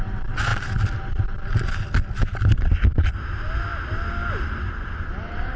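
Wind rushing over a rider-mounted camera's microphone as a snowboard runs fast over snow, with a run of sharp scrapes from the board's edges in the first half.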